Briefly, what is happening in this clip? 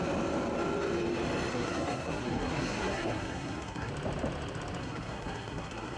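JR 113 series electric train running over a level crossing.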